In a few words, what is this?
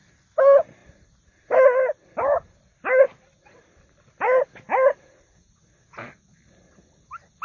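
dog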